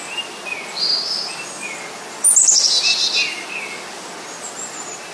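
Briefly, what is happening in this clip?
Birds chirping: a continuous run of short, high chirps.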